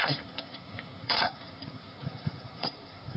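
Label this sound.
computer mouse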